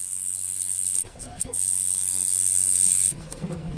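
Tattoo machine running as the needle lines a stencil outline on skin: a steady high hiss over a low hum. It cuts out briefly just past a second in, and again near the end.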